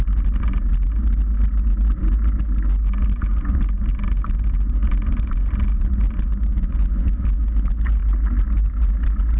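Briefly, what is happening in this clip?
Steady wind buffeting on the microphone of a bike-mounted action camera, over the rumble of a Trek 29er mountain bike's tyres rolling fast on a dirt trail.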